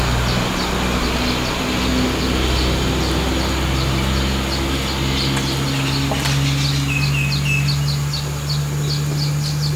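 Rapid, high chirping repeated several times a second over a steady low hum, with a couple of light clicks about five and a half and six and a half seconds in as marinated chicken pieces are laid on a perforated aluminium steamer tray.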